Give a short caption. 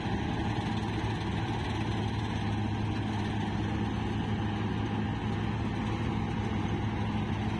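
Tractor-mounted Balkar B-525 combine harvester on a Mahindra Arjun tractor running while it cuts and threshes paddy: the tractor's diesel engine and the threshing machinery make a steady drone with a strong low hum.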